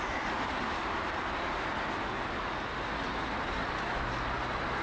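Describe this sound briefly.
Steady city street ambience with a few short bird calls over it.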